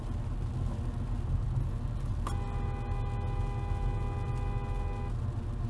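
Steady tyre and road rumble inside a car cabin at about 50 mph on a wet road. About two and a half seconds in, a two-note car horn sounds and is held for nearly three seconds, then stops.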